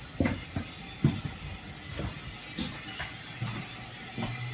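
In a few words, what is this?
footsteps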